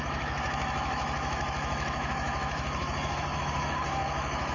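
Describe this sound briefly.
Eicher 242 tractor's diesel engine chugging and a Mahindra Scorpio SUV's engine running under heavy load as the two pull against each other on a tow rope.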